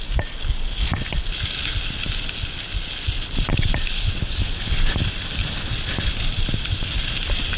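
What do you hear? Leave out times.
Mountain bike riding down a dirt trail: steady tyre noise with frequent irregular knocks and rattles from the bike jolting over bumps.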